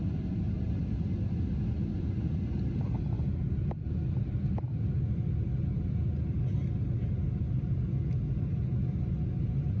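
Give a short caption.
Steady, loud rumble of a Boeing 777-300ER's GE90 engines and rushing air, heard inside the cabin under takeoff power.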